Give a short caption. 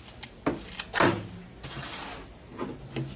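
Handling noise from a metal griddle casing and its power cable being moved and shifted: scattered knocks, taps and rubbing scrapes.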